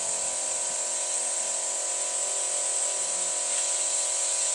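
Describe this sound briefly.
A Toyota pickup's petrol engine running steadily during a carbon-cleaner engine flush, with a steady high hiss over a constant whine.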